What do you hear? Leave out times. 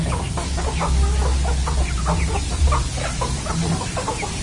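A flock of free-range village chickens clucking.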